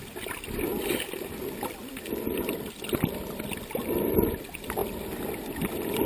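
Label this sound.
water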